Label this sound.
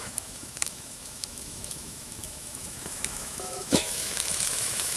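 campfire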